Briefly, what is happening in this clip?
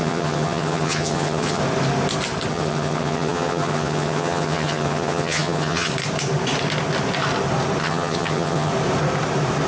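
Kitchen scissors snipping and cracking through cooked king crab shell, many irregular sharp clicks, over a steady background hum.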